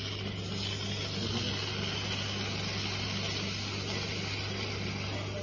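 Steady low machine hum, unchanging in level.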